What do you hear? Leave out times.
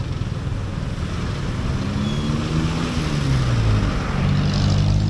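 Motorcycle riding in city traffic: steady engine and road noise.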